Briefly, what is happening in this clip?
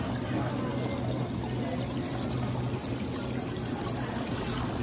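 Water trickling and splashing in live crab tanks, over a steady low hum.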